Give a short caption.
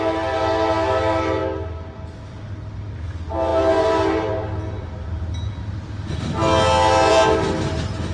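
Diesel freight locomotive's air horn sounding a series of long and short blasts that grow louder as the train approaches, over the steady low rumble of its diesel engines.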